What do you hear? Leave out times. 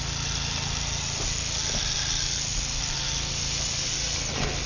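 Small all-wheel-drive electric RC car with drift tyres running and sliding on asphalt.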